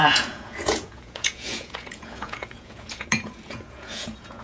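Eating utensils clinking and knocking against a bowl, a string of separate light clicks spread out over a few seconds.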